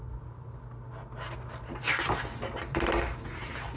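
A page of a large hardcover book being turned by hand: a paper rustle starting about a second in, then a louder slap as the page lands flat about three seconds in, followed by a few faint ticks.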